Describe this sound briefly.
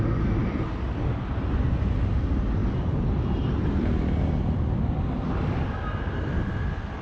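Steady highway traffic passing close by: a truck, an auto-rickshaw and cars going past with engine and tyre noise and a constant low rumble.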